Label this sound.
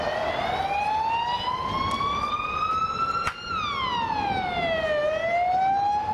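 siren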